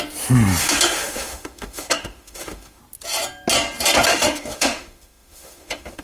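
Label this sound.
metal parts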